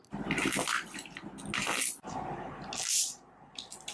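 Hands kneading and squeezing soft purple glue slime: wet squelching and crackling, with three louder squishes about a second apart, the last rising in pitch like trapped air escaping.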